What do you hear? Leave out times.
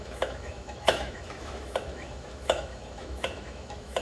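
Plunger hand pump on the fuel tank of a Petromax-type pressure lantern being worked, pressurising the tank.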